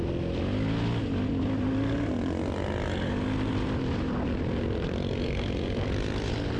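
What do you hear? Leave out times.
A sport quad's engine being ridden hard, its pitch climbing and dropping again and again as it accelerates, shifts and backs off.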